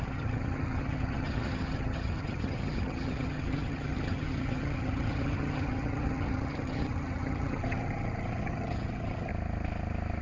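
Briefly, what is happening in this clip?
Yamaha XT660X's single-cylinder four-stroke engine and exhaust running under way at a steady cruise.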